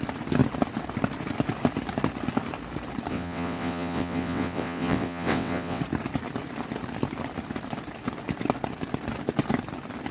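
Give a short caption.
Heavy rain falling on a tent, heard from inside: a dense, unbroken stream of drop hits on the fabric.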